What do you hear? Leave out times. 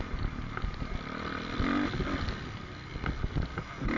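Dirt bike engine revving up and down between gear changes as it races over a motocross track, heard from a helmet-mounted camera, with frequent knocks and jolts from the bumps.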